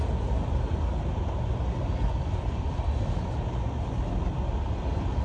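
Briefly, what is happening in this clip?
Empty coal cars rolling past at close range: a steady rumble and clatter of steel wheels on the rails, with occasional sharp clicks.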